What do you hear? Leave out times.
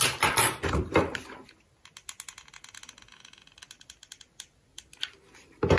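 Craft materials and a hot glue gun handled on a plastic-covered worktable.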